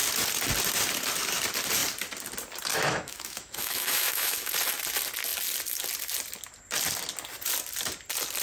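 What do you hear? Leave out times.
Clear plastic packaging crinkling and rustling as a set of makeup brushes is unwrapped and handled, in faint, irregular bursts of rustle.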